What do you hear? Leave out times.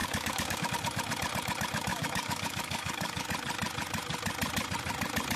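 Peter diesel engine running steadily, loud, with a fast, even chugging beat of firing strokes.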